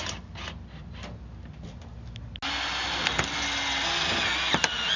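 Cordless drill driving a screw through sheet-metal top cap flashing, its motor running briefly about halfway through. Light clicks and handling knocks come before it.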